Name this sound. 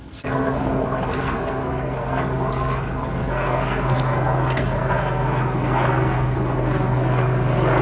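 engine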